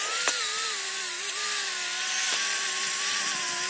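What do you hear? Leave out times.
Small angle grinder running continuously as it scours corroded cast metal housings clean, a scratchy hiss of the abrasive head on the metal over the motor's whine.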